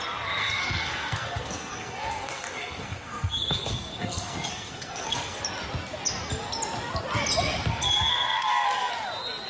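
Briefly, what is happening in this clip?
Indoor volleyball game in a large, echoing gym: the ball is struck repeatedly, short high squeaks come and go, and players and spectators shout and call throughout.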